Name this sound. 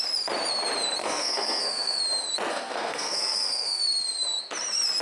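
fireworks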